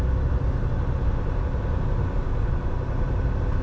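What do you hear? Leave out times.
Semi truck's diesel engine and road noise heard from inside the cab at steady cruising, a deep drone that eases off and comes back a couple of times.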